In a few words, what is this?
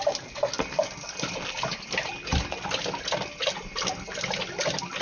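water tap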